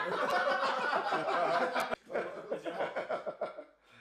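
A group of men laughing loudly, with a sudden break about two seconds in, then more bursts of laughter.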